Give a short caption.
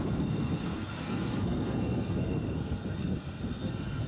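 Terex TL38P bucket truck running with its boom being operated: a steady engine drone with a thin, steady high whine over it, typical of the truck-driven hydraulic pump working the boom.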